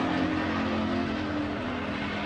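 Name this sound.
motor vehicle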